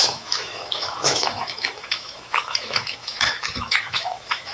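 Close-up mouth sounds of people eating shrimp and rice: soft chewing and lip smacks in short scattered bursts, with one sharp click about three seconds in.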